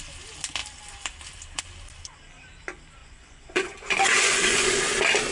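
Ghee with curry leaves and a green chilli crackling lightly in a small tempering pan over a gas flame, with scattered sharp pops. About three and a half seconds in comes a loud sizzle as the hot tadka is poured into the cooked masoor dal.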